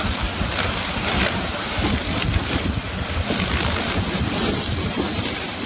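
Strong, gusty wind buffeting the microphone: a continuous rushing with a low rumble that swells and eases with the gusts.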